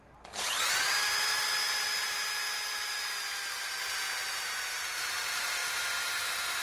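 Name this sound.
electric drill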